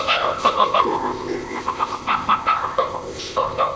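Hen-like clucking in quick broken runs, a person's voice imitating a chicken, with a short pause just before the end.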